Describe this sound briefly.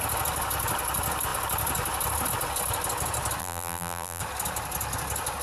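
40 hp three-cylinder Mercury two-stroke outboard idling steadily with its cover off, running on a newly installed fuel pump while it is checked for leaks.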